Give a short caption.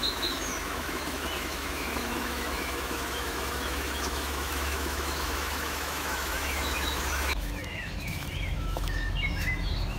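Running water of a small stream, a steady rushing.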